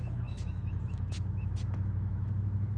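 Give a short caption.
Tennis practice off a ball machine.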